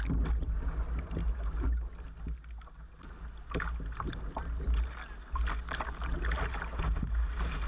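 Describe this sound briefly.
Surf and whitewater churning and splashing around a sea kayak's bow, with a steady low rumble beneath.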